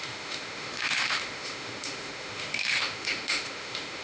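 Plastic Lego-style building bricks clicking and clattering as they are handled and pressed together: two short bursts of clatter, then a couple of sharp clicks.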